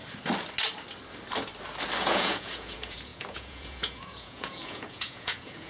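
Hand tools being handled, with scattered sharp metal clicks and clinks as a socket is picked out and fitted to the gearbox drain plug, and a longer rustle about two seconds in.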